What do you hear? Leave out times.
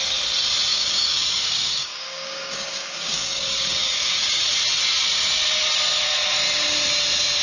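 Electric angle grinder cutting and grinding an exhaust pipe: a steady high whine over a loud rasping hiss.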